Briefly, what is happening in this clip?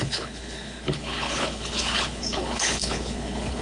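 Knife chopping romaine lettuce on a thin plastic cutting board.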